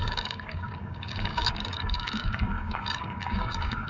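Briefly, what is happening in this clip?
Bicycle tyres rolling over a rough gravel path, with a steady low rumble and frequent small rattling clicks from the bike. A faint steady high hum runs underneath.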